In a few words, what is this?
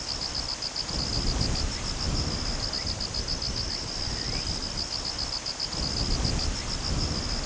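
insects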